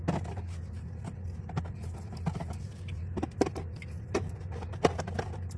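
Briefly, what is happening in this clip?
Drink cans and bottles being set into a mini fridge's shelves and door racks: a quick, irregular run of knocks, clinks and plastic rattles over a steady low hum.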